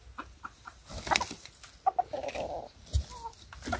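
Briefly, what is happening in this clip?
Chickens clucking.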